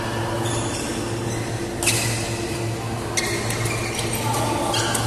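Badminton rally: a racket hits the shuttlecock several times, sharp hits roughly a second and a half apart, over a steady low hum in a large hall.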